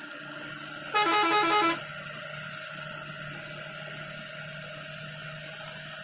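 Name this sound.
bus horn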